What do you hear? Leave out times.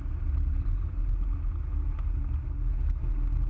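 Rushing air buffeting the microphone of a camera mounted on a hang glider's wing in flight: a loud, steady, deep rumble of wind noise.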